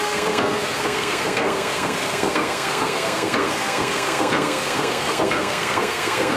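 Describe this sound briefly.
Sawmill log unscrambler and chain conveyor running: a steady mechanical noise with a faint hum and many small clicks.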